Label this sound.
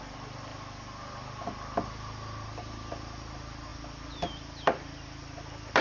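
wood striking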